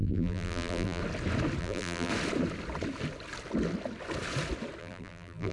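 Water rushing along a moving boat's hull with wind buffeting the microphone. There is a burst of splashing about one and a half seconds in, and another near the end as a dolphin surfaces beside the boat.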